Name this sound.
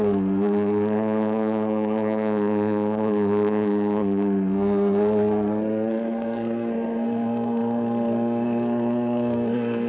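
motorcycle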